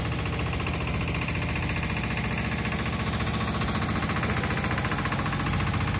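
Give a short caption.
Small boat motor running steadily with the boat under way, a fast, even pulsing held at one speed throughout.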